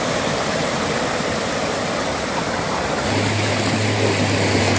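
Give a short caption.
Muddy floodwater rushing across a road in a steady, loud hiss.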